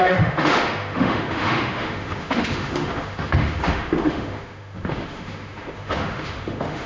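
Footsteps and stamps of fencers moving on a wooden hall floor during a longsword sparring bout, with scattered thumps and one sharp knock about three seconds in. A voice is heard briefly at the start.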